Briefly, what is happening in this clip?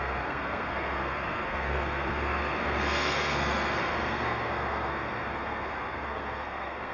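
Steady rushing wind and road noise on the microphone of a camera riding on a moving bicycle, with a low rumble underneath.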